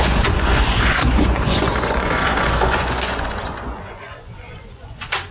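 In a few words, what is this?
door lock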